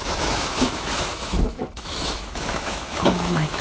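Tissue paper rustling and crinkling in quick, irregular bursts as hands dig through a gift's wrapping and paper filler.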